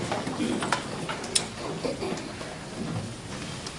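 Courtroom audience getting up from wooden benches: a steady mass of shuffling, rustling clothing and movement over a low rumble, with a few sharp knocks.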